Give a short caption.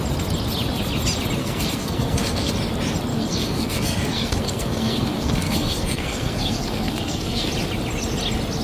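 Outdoor ambience: a steady rush of background noise with the frequent small pops of a campfire crackling, and a few faint bird chirps.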